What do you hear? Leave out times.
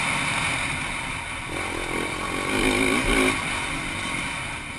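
Motocross bike engine heard close from the rider's helmet camera, revving up hard and easing off in repeated surges as it rides the track.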